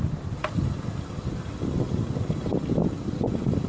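Car driving along a road, heard from inside: a steady low road and engine rumble with wind noise on the microphone.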